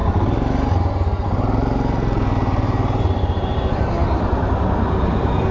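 Royal Enfield Himalayan's single-cylinder engine running steadily while riding, with a constant rush of wind on the microphone.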